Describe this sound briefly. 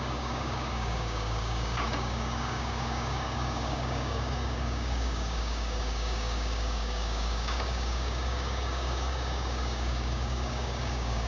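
Hitachi hydraulic excavator's diesel engine running steadily at work, its note shifting slightly now and then. A handful of sharp clanks are spread through it.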